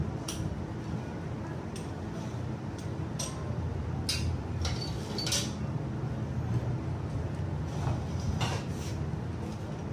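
Irregular metal clinks and taps of steel parts and hand tools being handled while the gearbox is fitted to a Royal Enfield Bullet engine. Several come in quick succession in the middle, with a steady low hum underneath.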